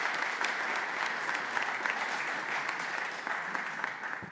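Audience applause, many people clapping together, dying away near the end.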